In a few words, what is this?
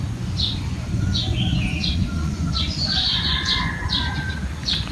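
birds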